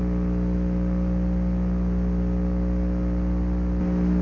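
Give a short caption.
Steady electrical mains hum made of several constant pitched tones.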